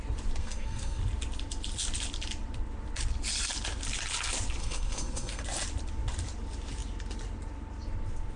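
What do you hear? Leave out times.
Plastic crinkling and cards rustling as baseball cards and their packaging are handled.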